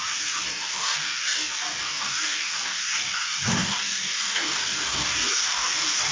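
Rainwater running across a flooded tiled floor: a steady rushing hiss of moving water, heard through a phone recording.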